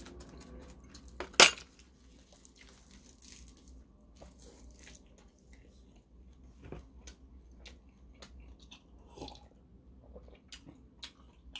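A person chewing a mouthful of rice wrapped in seaweed, with small clicks of a spoon on dishes; one sharp clink about one and a half seconds in is the loudest sound.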